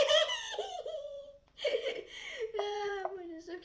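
A boy laughing in giggling bursts, then a longer drawn-out vocal sound.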